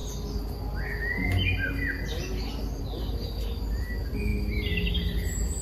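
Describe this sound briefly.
Several birds singing and chirping.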